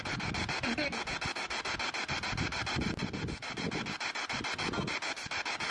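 P-SB7 spirit box sweeping through radio stations: hissing static chopped into rapid pulses about six a second, with brief fragments of broadcast sound.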